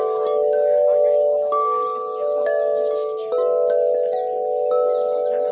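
Many metal wind chimes ringing together, their mid-pitched tones overlapping and ringing on, with fresh strikes every second or so.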